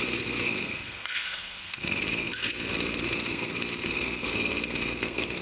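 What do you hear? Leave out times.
Maru 23 cc two-stroke brush cutter engine revved up to high speed and held there.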